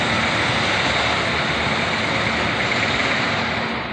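A motor vehicle passing close by: a steady rush of engine and road noise that holds for about four seconds and fades near the end.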